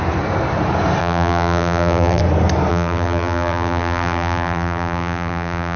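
A car driving past, its engine and tyre noise swelling to a peak one and a half to two and a half seconds in and then fading. Two short sharp clicks come about two and a half seconds in.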